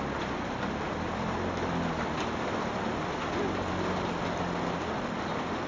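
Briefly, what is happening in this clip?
Heavy rain pouring down in a steady hiss, with a petrol rotary lawn mower's engine running at a steady pitch underneath as it is pushed through long wet grass.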